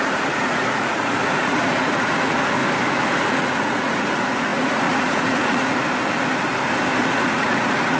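Piston engine and propeller of a high-wing single-engine jump plane, heard from inside the cabin as a steady, loud drone with rushing air, unchanging throughout. It is the climb-out just after takeoff, the engine at climb power.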